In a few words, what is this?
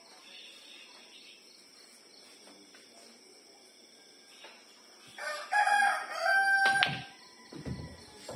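rooster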